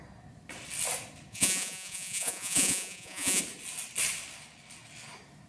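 A baby handling a plastic toy rattle and a cloth: a series of short rattling, rustling bursts that die down about four and a half seconds in.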